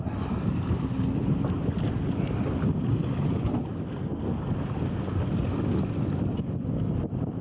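Wind buffeting the microphone and sea wash against a boat hull, over a steady low engine hum.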